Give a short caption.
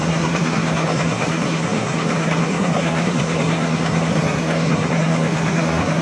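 Homemade sawmill running steadily: a constant machine hum over a fast, even low throb.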